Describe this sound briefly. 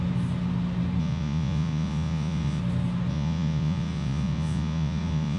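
A steady low hum, like a motor or fan running, at an even level throughout.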